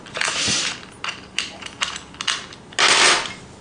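A SmallRig L-bracket being unscrewed and taken off a camera body: a soft rustle, a few sharp small clicks, then a louder brief scraping rustle near the end as it comes away.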